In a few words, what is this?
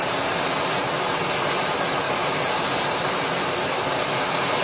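wood lathe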